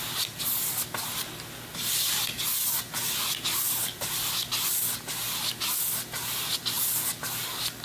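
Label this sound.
paintbrush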